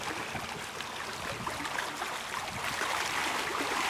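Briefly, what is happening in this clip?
Wind buffeting the microphone over sea waves washing against shore rocks.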